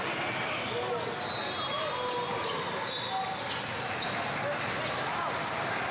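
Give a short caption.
Basketballs bouncing on portable hardwood courts over a steady babble of many voices in a large, echoing hall, with short high squeaks now and then.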